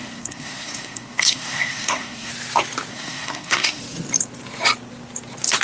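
Handling noise of a coil zipper tape being picked up and worked in the hands: scattered light clicks and rustles, a few each second or two.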